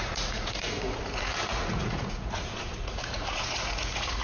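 Paper sleeve and gold foil wrapper of an Amul dark chocolate bar being unwrapped by hand: irregular crinkling and crackling, loudest about one and a half seconds in.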